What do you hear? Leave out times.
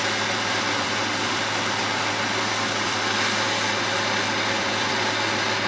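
Handheld propane torch burning steadily: a continuous, even hiss of the flame that does not change.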